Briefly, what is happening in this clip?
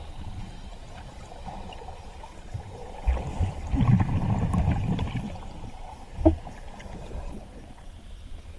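Muffled underwater sound from a camera held below the surface.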